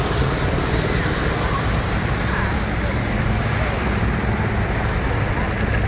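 Steady rushing outdoor background noise: wind on the microphone mixed with distant road traffic.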